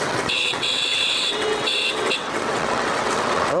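Old Honda motorcycle's small engine running at idle with its exhaust noise, while a vehicle horn beeps for about two seconds starting half a second in, briefly broken up.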